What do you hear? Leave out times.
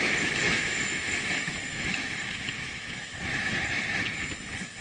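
Motorcycle on the move on an asphalt road: steady engine and wind noise with several brief high squeals that rise and fall in pitch.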